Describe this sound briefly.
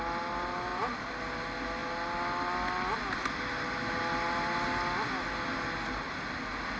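Honda CBR954RR's inline-four engine accelerating hard up through the gears. After a quiet low-rev start, each climb in revs is cut by a quick upshift.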